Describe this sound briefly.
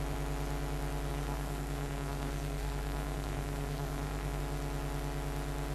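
Steady electrical mains hum with a stack of even overtones, unchanging throughout.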